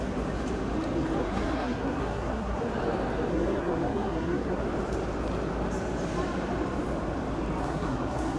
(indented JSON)
{
  "title": "Deutz, Köln, station - historic station hall",
  "date": "2012-03-10 18:00:00",
  "description": "Köln Deutz train station, historic station hall ambience\n(tech note: sony pcm d50, builtin mics 120°)",
  "latitude": "50.94",
  "longitude": "6.97",
  "altitude": "47",
  "timezone": "Europe/Berlin"
}